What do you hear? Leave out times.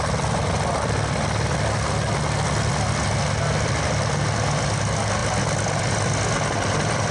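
Aircraft engines running steadily: propeller trainers' piston engines idling, mixed with military helicopters in flight.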